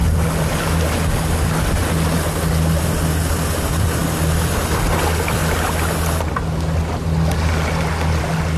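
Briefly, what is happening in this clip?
Suzuki 200 hp outboard motor running steadily as a low hum under a hiss of wind and water.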